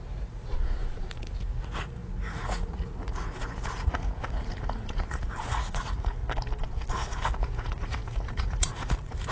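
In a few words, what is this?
ice, eating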